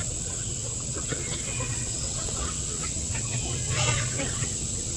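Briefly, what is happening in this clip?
A large flock of chickens clucking and calling while they feed: many short overlapping calls.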